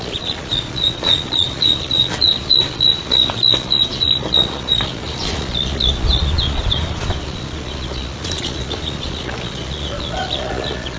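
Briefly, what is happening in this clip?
Ducklings peeping, faint runs of rapid high peeps that break off for short lulls.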